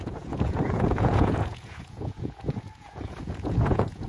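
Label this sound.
wind noise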